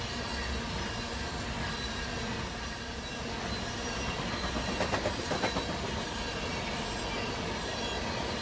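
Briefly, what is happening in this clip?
Freight train of tank cars rolling past at close range: wheels clicking steadily over the rail joints, with high squealing from the wheels on the rails over the rumble.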